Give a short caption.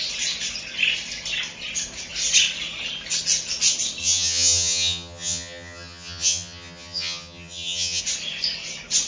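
Caged cockatiel and budgerigar chattering, with rapid high chirps and squawks almost without pause.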